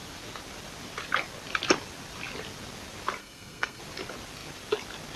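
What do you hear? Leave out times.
Plastic spray bottle handled close to the microphone: about ten light, irregularly spaced clicks and taps.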